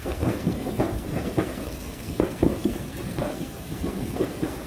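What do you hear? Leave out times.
Fireworks going off: a dense, continuous crackle of pops and bangs.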